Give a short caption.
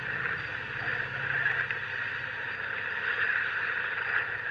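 Motor scooter ridden along a wet street: steady engine and road noise with the hiss of tyres on wet tarmac.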